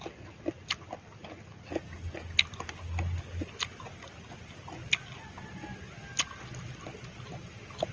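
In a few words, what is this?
rooster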